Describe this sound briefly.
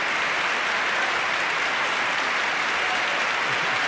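Large theatre audience applauding steadily and at length, an ovation that never lets up.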